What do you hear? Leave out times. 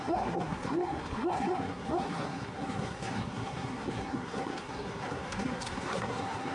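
Water splashing and sloshing as ostriches bathe and flap in a shallow pan.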